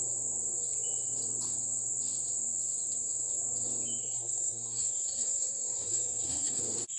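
Steady high-pitched drone of rainforest insects. Under it runs a low steady hum that stops abruptly about six and a half seconds in.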